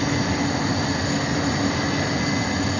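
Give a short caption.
Steady, unbroken hum of a city at night: an even roar of distant traffic and machinery, with a faint high whine held throughout.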